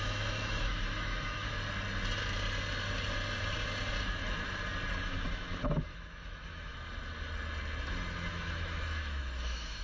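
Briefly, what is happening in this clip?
Onboard sound of a racing kart's engine running at speed with rushing noise over the microphone.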